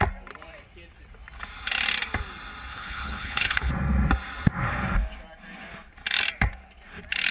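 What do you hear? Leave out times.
BMX rear hub freewheel ratcheting in several bursts of rapid clicking as the bike rolls without pedalling, with a few sharp knocks.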